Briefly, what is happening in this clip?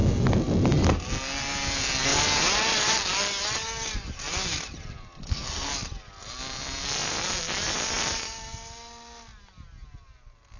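Gas RC truck's 23cc two-stroke engine with a DDM tuned pipe, revving hard up and down in repeated bursts of throttle.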